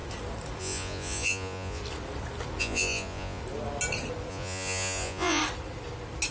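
A metal spoon and chopsticks clink against a plate about four times in sharp taps while saucy instant noodles are eaten. Between the clinks come close mouth sounds of sipping from the spoon and eating.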